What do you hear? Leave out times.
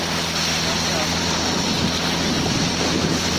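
Boat motor running steadily under way, with water rushing past the hull and wind on the microphone.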